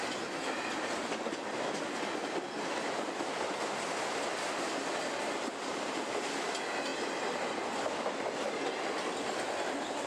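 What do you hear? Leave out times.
Empty autorack freight cars rolling past close by: a steady rumble and rattle of steel wheels on rail, with wheels clicking over the rail joints.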